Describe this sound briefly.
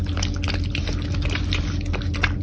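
Two puppies eating from steel bowls: a steady run of small chewing and biting clicks, over a faint steady low hum.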